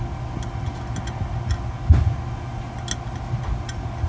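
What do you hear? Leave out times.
Small metal parts handled by hand on an espresso machine's heating-element flange: scattered light clicks and taps as the thermostat and its penny spacers are fitted.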